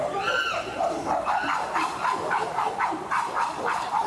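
Chimpanzees calling loudly, a quick run of short high calls that rise and fall, several a second. These are excited calls amid the commotion of an adult male's noisy entrance display.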